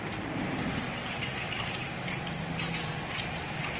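Road traffic with a heavy vehicle's engine running, a steady low rumble.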